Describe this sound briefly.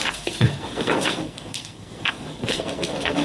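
Paper and pen handling: a string of short, irregular rustles, taps and scrapes.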